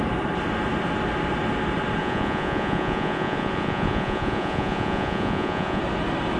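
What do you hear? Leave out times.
Workshop machinery running steadily: an even mechanical drone with several steady whining tones over it, unchanged throughout.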